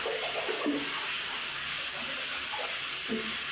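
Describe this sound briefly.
Water running steadily in a bathroom, an even hiss.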